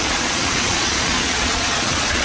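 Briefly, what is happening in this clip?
Steady, even rushing background noise, with no distinct events.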